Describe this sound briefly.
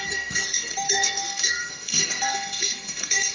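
Bells on a herd of goats clanking at uneven intervals as the animals move about, each stroke ringing briefly.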